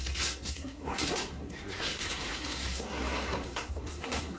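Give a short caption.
Crisp crunching and chewing as bites are taken from a whole fried chicken, a rapid run of sharp crackles.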